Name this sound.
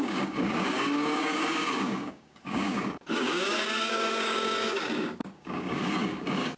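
gliding tones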